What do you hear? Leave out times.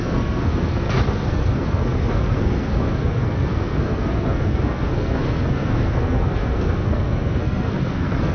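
Steady noise of a vehicle driving along a gravel road, with wind buffeting the camera's microphone.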